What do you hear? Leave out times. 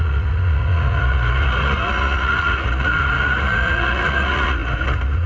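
Yamaha YXZ1000R side-by-side's three-cylinder engine heard from inside the cab while driving, its revs climbing and dropping back again and again as it accelerates.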